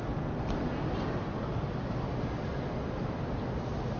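Steady low rumbling background noise of a busy railway station platform, with no single event standing out.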